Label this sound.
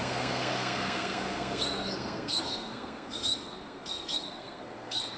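bird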